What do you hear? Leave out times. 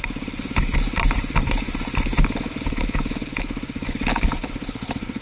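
Four-stroke dirt bike engine from the bike's own camera, running at low revs along a rocky trail, the throttle opening and easing off. Frequent clatter and knocks from the bike over the rocks.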